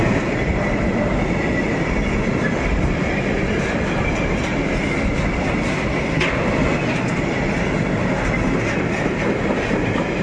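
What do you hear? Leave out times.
Freight train of tank wagons rolling past close by behind a Bombardier TRAXX class 186 electric locomotive. Its wheels make a steady rumble with a clickety-clack over the rail joints.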